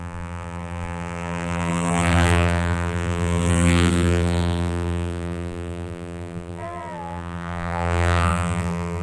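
Small motorcycles pass one after another on an asphalt road, three times, each engine swelling and fading as it goes by. About six and a half seconds in comes a short wavering call.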